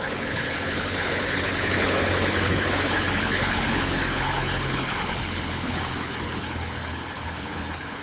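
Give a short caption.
A motor vehicle's engine running close by, over the general noise of a street.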